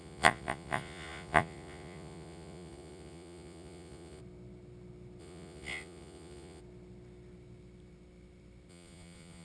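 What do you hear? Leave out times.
Steady electric hum of aquarium circulation pumps, heard underwater.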